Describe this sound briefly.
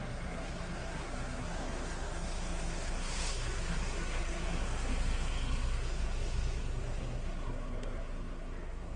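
A white SUV drives past at low speed.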